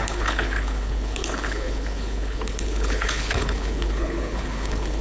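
Computer keyboard keys pressed one at a time, a dozen or so short clicks at irregular intervals, over a low steady hum.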